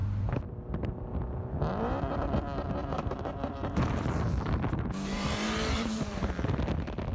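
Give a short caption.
Turbocharged Honda Civic hatchback accelerating hard, its engine pitch climbing and dropping back several times.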